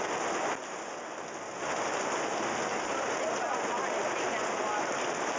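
Heavy rain falling steadily on the fabric roof of a pop-up canopy, a dense even hiss that eases briefly for about a second near the start.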